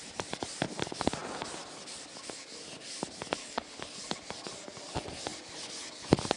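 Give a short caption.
A chalkboard being wiped with a duster in quick, repeated scrubbing strokes, with small knocks of the duster against the board.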